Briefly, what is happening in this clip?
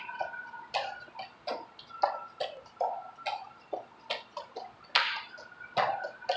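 Juggling clubs smacking into hands as they are caught and passed between two jugglers.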